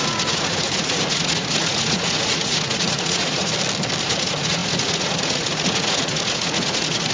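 Rain and hail pelting the car's roof and windscreen, heard from inside the car: a dense, steady hiss made of countless tiny ticks.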